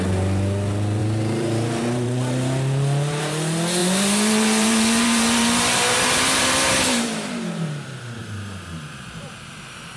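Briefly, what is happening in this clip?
Turbocharged Acura Integra engine running on a chassis dyno.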